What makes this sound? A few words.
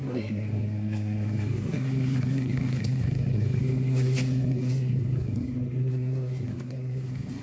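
engine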